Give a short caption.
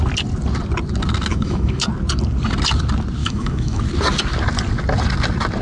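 Chopsticks scraping and tapping on a styrofoam takeaway box, a scatter of light clicks and scrapes, over a steady low rumble.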